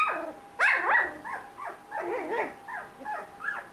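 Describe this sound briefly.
Three-week-old Australian Labradoodle puppies yipping and whimpering in short, high-pitched calls.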